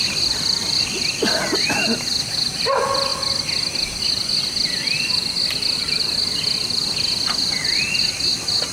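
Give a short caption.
Tropical forest evening chorus.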